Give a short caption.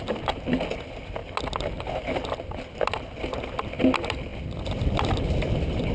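Mountain bike riding down rocky dirt singletrack, picked up by a ride-along camera: a low rumble of tyres and wind under frequent sharp rattles and knocks as the bike bounces over stones.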